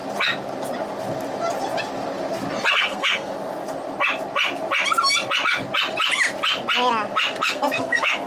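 A dog barking and yipping repeatedly in short, quick calls, starting about two and a half seconds in.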